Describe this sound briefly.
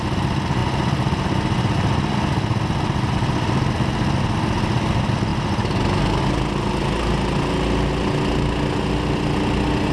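Go-kart engines running hard during a race, heard from on board a kart.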